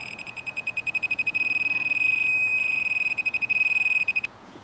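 Handheld metal-detector pinpointer sounding its alarm tone: rapid high beeps that run together into a continuous tone, then break back into fast beeps and stop about four and a half seconds in. The fast, near-continuous alert is the sign of a strong metal signal from the metallic vein in the sliced rock, taken for nickel and mixed metal.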